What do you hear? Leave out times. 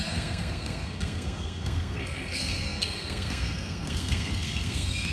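Basketball bouncing on a hardwood gym floor amid running feet, with players calling out indistinctly, all echoing in a large sports hall.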